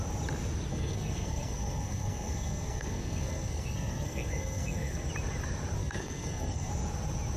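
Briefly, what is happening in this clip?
Outdoor summer ambience of insects droning steadily at a high pitch over a low steady rumble.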